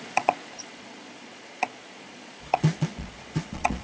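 Computer mouse clicking over near silence: a few separate clicks, then a quicker, irregular run of clicks with low thumps in the last second and a half.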